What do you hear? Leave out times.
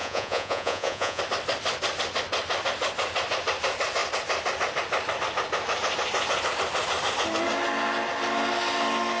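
Frisco 1522, a 4-8-2 steam locomotive, working hard as it approaches, its exhaust chuffing in a fast, even beat that grows gradually louder.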